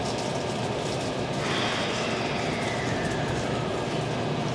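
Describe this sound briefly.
Cabin noise inside an electric train slowing and standing at a station.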